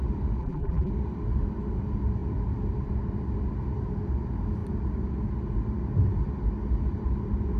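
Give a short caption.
Steady low rumble inside the cabin of a Boeing 737 MAX as it rolls on the ground, its engines running with a steady hum and a thin steady tone over the rumble.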